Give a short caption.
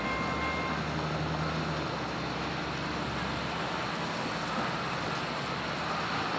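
Metra diesel-hauled commuter train of bi-level cars passing.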